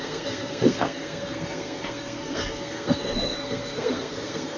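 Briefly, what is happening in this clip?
A VacMaster 3-peak-HP, 5-gallon wet/dry shop vacuum running with a steady whine while leaves, dirt and debris are sucked up the hose, rattling and crackling at irregular moments.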